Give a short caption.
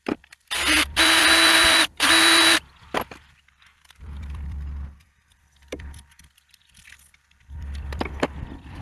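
Ryobi cordless drill spinning a wire brush against the thermostat housing to clean the gasket surface.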